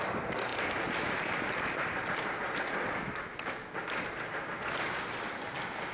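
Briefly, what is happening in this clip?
A dense, continuous clatter of many short sharp clicks and pops echoing through a large hall, typical of airsoft guns firing and BBs striking plywood walls.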